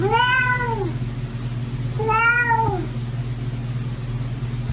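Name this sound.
cat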